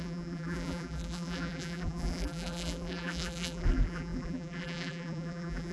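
A steady low hum and rumble, with irregular knocks and rustles from the moving body-worn camera and a louder bump about three and a half seconds in.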